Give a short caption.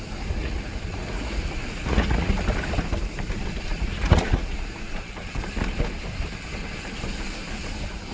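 Mountain bike rolling fast down a dirt singletrack, with tyre noise on loose dirt and leaves and wind rushing over the helmet camera's microphone. The bike clatters sharply over bumps now and then.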